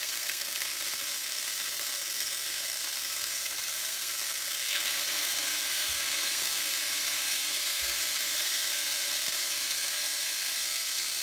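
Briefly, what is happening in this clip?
Marinated chicken pieces sizzling as they sear in hot oil in a cast-iron skillet, more pieces laid in one after another.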